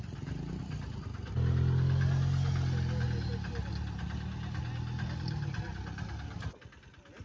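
Petrol dispenser's pump motor running with a steady low hum while fuel is delivered, starting about a second in and cutting off suddenly near the end, as a preset 300-rupee fill is reached.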